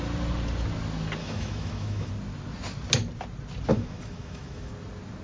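A few sharp metallic clicks and knocks from a socket and breaker bar being fitted to and pulled on a steering wheel's centre bolt, the clearest about three and four seconds in, over a faint steady low hum.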